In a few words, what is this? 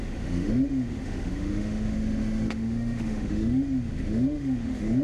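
car engine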